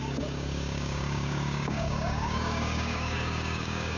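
Small youth ATV's engine running steadily as the quad drives across grass, with two short sharp clicks, one just after the start and one about two seconds in.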